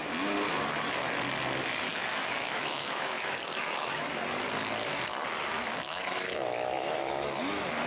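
Motocross bike engines revving hard, their pitch rising and falling through the gears over a steady din of several engines.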